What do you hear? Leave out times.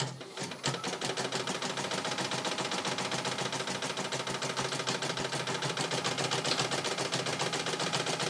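A few short beeps from the CNY E900 embroidery machine's touchscreen.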